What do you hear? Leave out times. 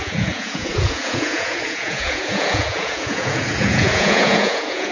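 Wind gusting across the microphone over a steady wash of small waves on a lakeshore beach.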